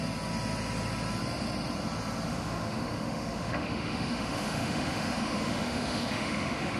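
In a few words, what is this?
backhoe loader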